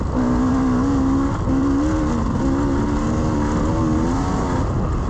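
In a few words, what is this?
dirt bike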